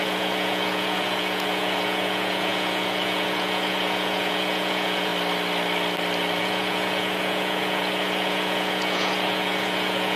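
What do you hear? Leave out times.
Steady mechanical hum made of several even tones over a constant hiss.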